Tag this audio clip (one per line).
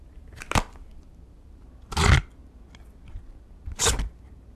creak
foley
handle
mask
rubber
silicone
slip
squeak
stretch
water